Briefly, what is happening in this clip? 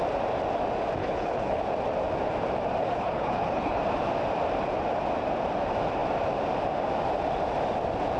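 Steady rush of wind over a hang glider in flight, heard as airflow noise on a wing-mounted camera's microphone.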